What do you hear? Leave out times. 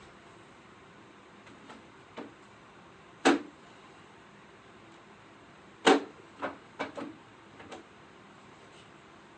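Wooden end-table parts knocking and clacking as they are handled and pushed together during assembly: a handful of short, sharp knocks.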